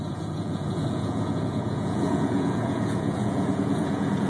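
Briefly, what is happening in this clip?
Chevrolet K5 Blazer's engine running at low speed as the truck crawls off-road and passes close by.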